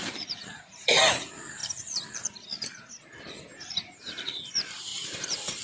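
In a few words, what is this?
outdoor ambience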